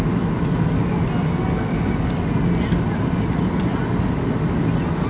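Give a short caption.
Steady cabin drone of a Boeing 737-800 on approach with flaps extended: its CFM56 turbofans and the airflow over the fuselage make an even, deep noise. Faint passenger voices sound through it.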